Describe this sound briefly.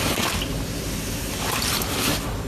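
A few brief rustles and squishes of a wet polyester jacket being lifted and shifted in a sink of hot water.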